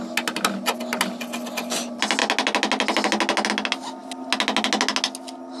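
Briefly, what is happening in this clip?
Carving gouge cutting into a wooden relief panel: runs of quick clicking strokes in several bursts.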